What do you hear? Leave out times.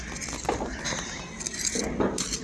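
Small plastic trowel scraping and knocking in stony garden soil, with handling knocks and rustle, while birds give short calls several times in the background.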